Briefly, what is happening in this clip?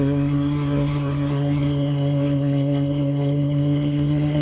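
Renault Clio race car's four-cylinder engine, heard from inside the cabin and pulling hard under load.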